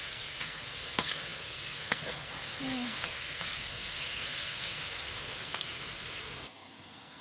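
Stir-frying pad kaprao in a hot pan: a steady sizzle of oil and ingredients with a few sharp clacks of the spatula against the pan. The sizzle cuts off near the end, and a cat starts to meow just before the end.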